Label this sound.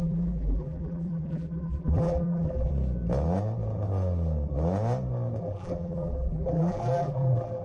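car exhaust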